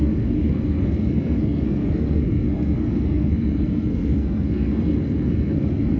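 Steady low rumble inside the cabin of a Boeing 737-800 taxiing after landing, its CFM56-7B engines at idle.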